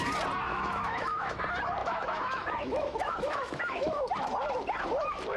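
A group of men's voices hooting, whooping and yelling without words, many short rising-and-falling cries overlapping one another.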